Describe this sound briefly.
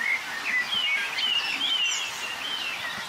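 Small songbirds chirping and twittering over open-air background noise.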